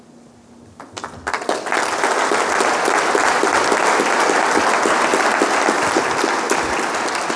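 Audience applauding in a large hall. The clapping starts about a second in, quickly fills out to a steady level and begins to die away near the end.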